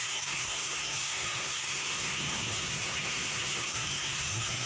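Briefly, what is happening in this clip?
Fountain spouts splashing water steadily into a swimming pool, a continuous hiss.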